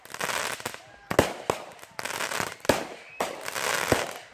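Aerial fireworks going off in quick succession: several sharp bangs of bursting shells, a second or so apart, with crackling and hissing between them.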